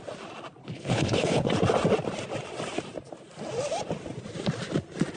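Rummaging through a handbag: rustling, scraping and light clicks as cosmetics and a pouch are moved about, busiest from about a second in.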